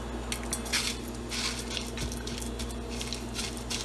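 Panko breadcrumbs being pressed by hand onto a raw pork cutlet on a plate: faint, scattered crunching and rustling of the crumbs. Under it is a steady low hum.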